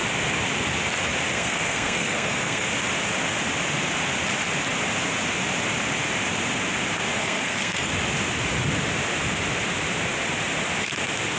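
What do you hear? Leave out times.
Steady rush of flowing water, an even hiss that stays level throughout.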